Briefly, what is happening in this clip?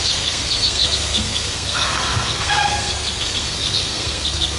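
A brood of chicks peeping constantly in short, high notes.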